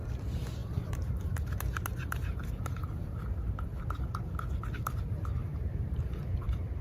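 Small sticky clicks and crackles of fingers kneading and pinching freshly set gel bait, a shaken mix of powdered herabuna bait and water, scattered irregularly throughout, over a steady low background rumble.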